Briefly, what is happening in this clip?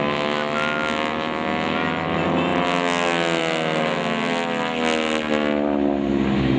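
Two North American T-6 Texans' Pratt & Whitney R-1340 nine-cylinder radial engines and propellers droning overhead through aerobatic manoeuvres, the pitches of the two engines sliding up and down and crossing as the planes pass.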